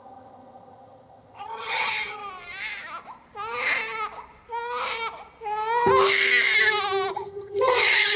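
A newborn baby crying: a string of short wavering cries starting about one and a half seconds in, with the loudest and longest cry about six seconds in.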